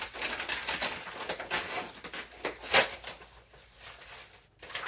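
Plastic wrapping crinkling and rustling as it is pulled off a costume belt by hand, with a sharp, louder crackle about two and a half seconds in.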